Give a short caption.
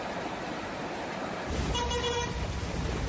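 Rushing floodwater.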